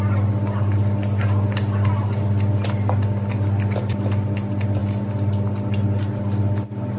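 A person eating chicken curry and rice by hand: scattered short, wet clicks and smacks of chewing, with fingers squishing through the rice, over a steady low hum.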